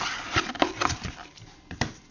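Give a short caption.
Cardboard trading-card box handled with gloved hands as it is opened and its insert pulled out: a run of sharp taps and knocks.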